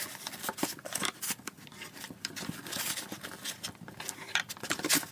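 Hands lifting a USB microphone and its tripod stand out of foam packaging: quiet rustling and scraping with many small clicks.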